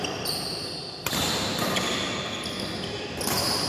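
Badminton doubles rally: rackets striking the shuttlecock about once a second, with shoes squeaking on the court between shots.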